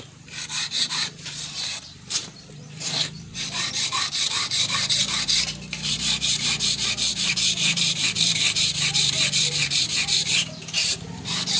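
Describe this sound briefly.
Electric planer blade rubbed back and forth by hand on a wet sharpening stone: fast, gritty scraping strokes of steel on stone.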